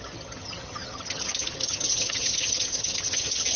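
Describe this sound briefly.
Water splashing and trickling as an African elephant draws pool water with its trunk and drinks.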